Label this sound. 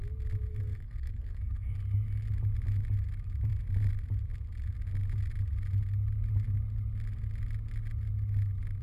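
car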